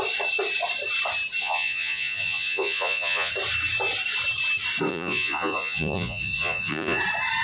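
Chalkboard duster wiping across a blackboard: quick repeated rubbing and scraping strokes, about four or five a second, over a faint steady high-pitched whine.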